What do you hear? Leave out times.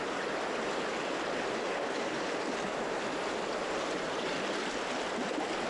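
Shallow river rapids rushing, a steady, even roar of fast water over stones.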